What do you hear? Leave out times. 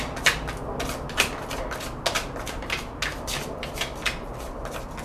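A tarot deck being shuffled by hand.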